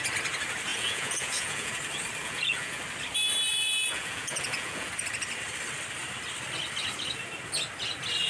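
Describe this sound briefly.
Busy street ambience with steady traffic noise and budgerigars chirping in short high calls.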